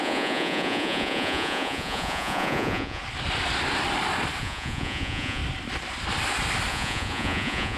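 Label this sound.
snowboard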